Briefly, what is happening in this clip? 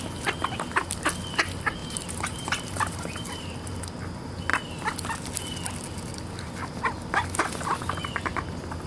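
Mallards feeding close up: a steady patter of sharp clicks as their bills snap up popcorn from the grass, with quacking and runs of short high notes now and then.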